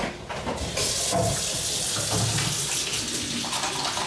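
Kitchen tap turned on about a second in, water running steadily into the sink while hands are washed.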